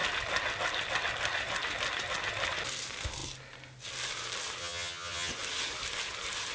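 Wooden spoon stirring and scraping thick, crystallizing maple sugar in a stainless steel stockpot: a steady gritty crunching, as the boiled-down syrup dries and hardens into granulated sugar. One knock of the spoon against the pot a little over three seconds in, and a brief lull just after.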